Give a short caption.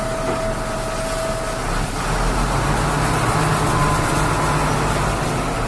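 Diesel engine of a container tractor truck running steadily close by.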